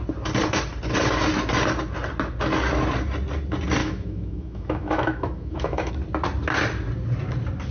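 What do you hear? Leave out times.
Kitchen utensils clattering and clicking as someone rummages for a spatula.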